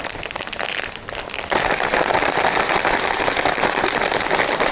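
Crinkling of a plastic herb-mix bag being opened and shaken out over a bowl: a run of crackles that turns dense and continuous after the first couple of seconds.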